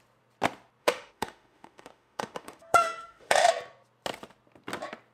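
Groceries and kitchenware being set down one by one on a granite countertop: a string of sharp, uneven knocks and taps, with two louder clangs about halfway through that ring on like metal pans or a bowl.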